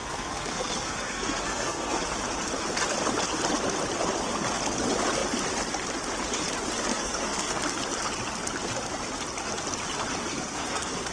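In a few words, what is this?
stream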